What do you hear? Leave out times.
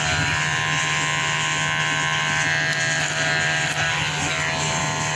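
Electric hair clippers buzzing steadily as they cut hair.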